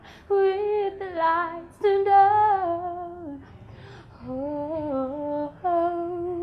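A young woman singing a cappella in slow, held phrases that waver in pitch, with short gaps between them. The phrases in the second half are lower and softer.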